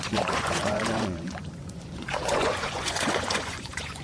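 A hooked fish splashing and thrashing at the water surface beside a boat as it is played toward the landing net, in a string of short, sudden splashes, most of them in the second half.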